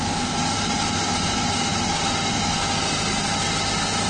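Hercus benchtop CNC lathe taking a turning cut in aluminium: the spindle motor runs under load while the insert tool cuts, a steady machining noise with a constant whine.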